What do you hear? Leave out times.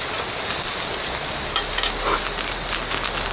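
Wood fire crackling under a camp grill grate, with occasional sharp clicks as metal tongs handle grilled bone-in meat, over a steady high-pitched insect trill.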